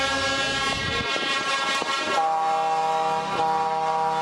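Truck air horns sounding one long held chord. The chord changes to a fuller, stronger set of notes about halfway through and shifts again shortly before the end.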